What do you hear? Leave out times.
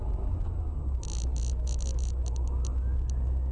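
Steady, loud low rumble of a vehicle on the road with scattered sharp clicks.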